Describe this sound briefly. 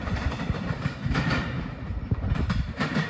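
Tail end of a CSX intermodal freight train rolling away: wheels clacking on the track.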